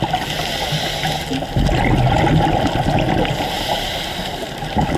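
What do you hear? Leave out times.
Underwater sound of scuba diving, muffled through a camera housing.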